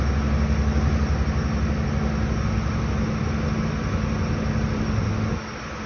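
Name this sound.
ferry engine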